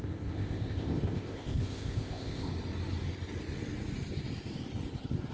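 Steady low hum and rumble of a ship's machinery running while moored alongside.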